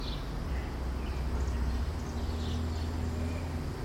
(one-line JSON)
{"title": "Nebraska City, NE, USA - Train", "date": "2013-05-15 14:00:00", "description": "Recorded with Zoom H2. Recordings from Nebraska City while in residence at the Kimmel Harding Nelson Center for the Arts in Nebraska City from May 13 – May 31 2013. Source material for electro-acoustic compositions and installation made during residency.", "latitude": "40.67", "longitude": "-95.85", "altitude": "312", "timezone": "America/Chicago"}